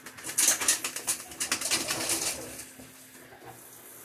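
A wet dog moving about under a running shower: a burst of splashing and spattering water for about two seconds, then quieter.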